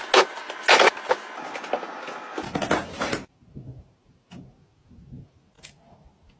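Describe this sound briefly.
A run of sharp clicks and knocks from objects being handled.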